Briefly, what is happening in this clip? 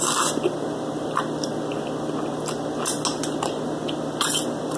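Close-miked mouth sounds of eating mussels and shrimp: chewing and lip smacking in irregular wet smacks and clicks.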